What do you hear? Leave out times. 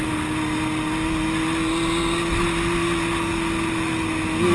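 Yamaha R6's inline-four engine through a Yoshimura aftermarket exhaust.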